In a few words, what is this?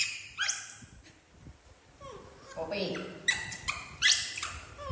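pet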